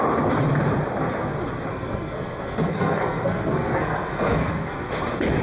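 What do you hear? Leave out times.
Bowling alley noise: bowling balls thudding and rolling and pins clattering on nearby lanes.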